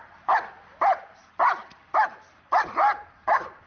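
German Shepherd barking over and over at its handler from a sit, short loud barks coming about two a second.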